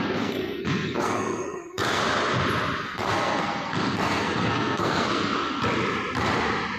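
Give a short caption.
A basketball being dribbled on a hardwood gym floor.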